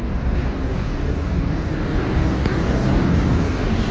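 Steady low rumble of background noise inside a large stone church, with a single faint click about two and a half seconds in.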